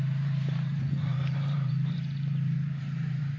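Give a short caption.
Steady low drone of a running motor.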